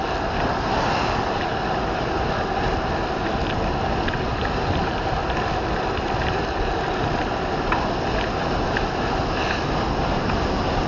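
Wind noise buffeting a GoPro's microphone as a bicycle rolls downhill on asphalt: a steady, heavy rush with a few faint ticks.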